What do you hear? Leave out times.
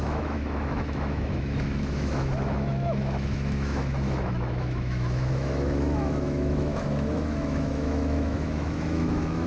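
Side-by-side UTV engine running under way on a dirt trail, its pitch rising and falling with the throttle.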